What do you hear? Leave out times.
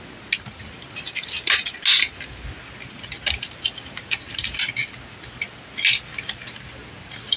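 Plastic parts of a Transformers Studio Series Deluxe Ratchet figure clicking, scraping and rattling in the hands as it is twisted and folded through its transformation. The sounds come in scattered bursts with short pauses between.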